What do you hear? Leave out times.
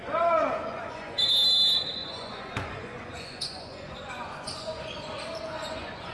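Basketball game in a large gym: a ball bouncing on the hardwood floor and scattered voices echoing in the hall.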